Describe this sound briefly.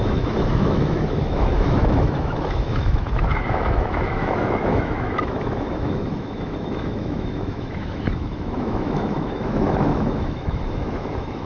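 Fat bike's wide tyres rolling and crunching over packed snow.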